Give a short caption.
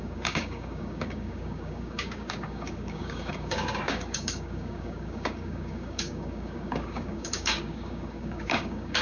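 Irregular sharp clicks of one-handed bar clamps being ratcheted down on a wooden mold, pressing melted HDPE grocery-bag plastic into a block. A steady low hum runs underneath.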